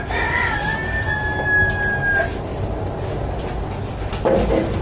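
A rooster crowing once, a single call of about two and a half seconds whose long final note is held level before cutting off. Near the end a single sharp knock or snap, the loudest sound, followed by a few small ticks.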